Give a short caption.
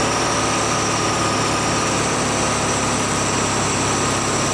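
Cabin noise of a Piper Comanche 250 landing: the six-cylinder Lycoming engine running at low power with the propeller turning, heard from inside the cockpit.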